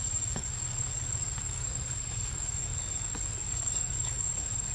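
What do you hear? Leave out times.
Forest ambience: a steady high-pitched insect drone over a low rumble.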